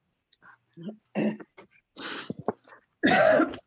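A woman coughing and clearing her throat, heard over a video call: a few short coughs, then a loud, longer cough about three seconds in.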